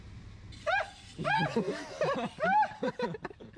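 Young people laughing and giggling in short bursts, starting about half a second in, over a low steady hum.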